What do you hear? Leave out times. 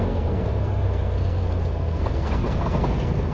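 Side-by-side UTV driving along an off-road trail: a steady, heavy engine rumble whose pitch rises and falls a few times as the throttle changes.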